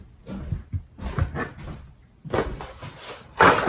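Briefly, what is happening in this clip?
Handling noises in a kitchen: scattered crinkles and scrapes from a disposable aluminium foil pan as a brisket is lifted out onto a plastic cutting board.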